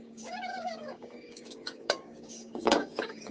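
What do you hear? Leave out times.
Two drawn-out high whining calls from an animal, one held level and one falling away.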